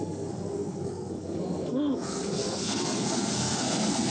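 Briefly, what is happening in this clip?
Ocean surf breaking and washing up the beach, with wind rushing on the microphone.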